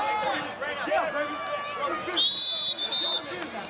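Referee's whistle blown twice, a longer blast then a short one, about two and a half seconds in, over crowd chatter.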